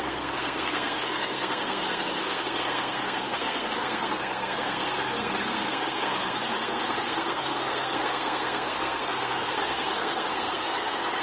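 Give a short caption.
Model steam locomotives and their cars running around a model railway layout: a steady whirring rumble of motors and wheels on the track.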